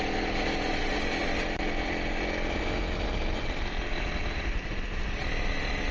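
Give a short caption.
Honda CRF300L Rally's single-cylinder four-stroke engine running at a steady cruise of about 30 mph, with no big revs or gear changes.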